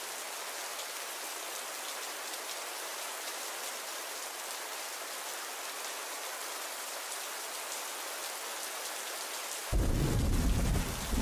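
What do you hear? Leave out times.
Steady rain falling.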